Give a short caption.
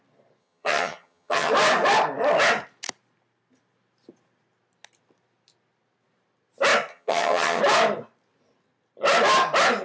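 Two dogs barking at each other, one of them under a bed. The barks come in quick runs of two to five.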